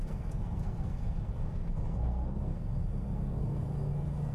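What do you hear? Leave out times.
Cessna 421C's geared, turbocharged flat-six piston engines running at idle after start, heard inside the cabin as a steady, loud, low drone.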